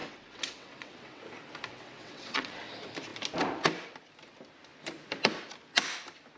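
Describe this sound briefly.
Hard plastic rear body panel of a Honda PCX scooter knocking and clicking against the frame as it is handled and pressed into place: an irregular string of sharp clicks and knocks, a few of them louder.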